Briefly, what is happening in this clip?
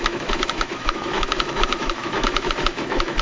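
Typebar typewriter being typed on fast: sharp key strikes in quick irregular runs with short pauses.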